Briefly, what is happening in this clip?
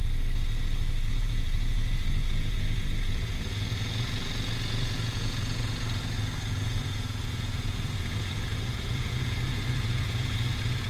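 ATV engine running while riding a dirt trail, with a steady low rumble and wind on the helmet-mounted microphone.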